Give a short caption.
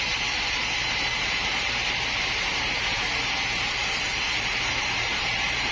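Large sawmill band saw running steadily with a high hiss and a low hum, its blade cutting a log.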